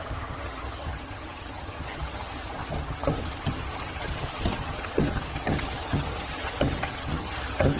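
Diced onion and tomato sizzling steadily in hot oil in a frying pan. From about two and a half seconds in, a wooden spatula stirring them gives short, irregular knocks and scrapes against the pan.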